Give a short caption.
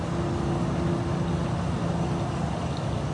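Steady low mechanical drone with a constant hum, like a motor running, unchanging throughout.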